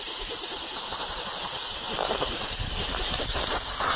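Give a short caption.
Compressed-air blow gun hissing steadily as it blasts water out of a wet heat-storage element from a decentralised room ventilator, drying it after washing.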